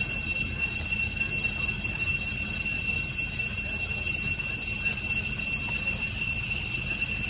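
Cicadas droning steadily in several high, unchanging pitches, with a low rumble underneath.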